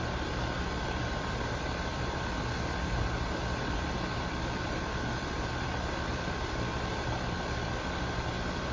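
Rheem heat pump outdoor unit running in cooling mode: a steady hum from the compressor and condenser fan, with a faint steady whine above it.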